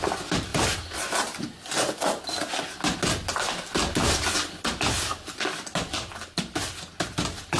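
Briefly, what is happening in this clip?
Hand rammer tamped repeatedly down into a paper-wrapped cylindrical firework shell, packing its contents.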